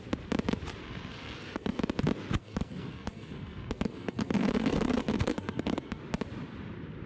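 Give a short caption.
Daytime fireworks display.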